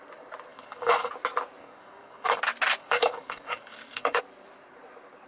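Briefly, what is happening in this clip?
Small metal hardware being handled on a wooden board, clicking and clinking.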